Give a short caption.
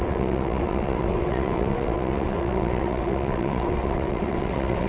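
Inside a Singapore MRT Circle Line train running between stations: a steady rumble of the train in motion with a constant hum and faint light ticks, at an unchanging speed.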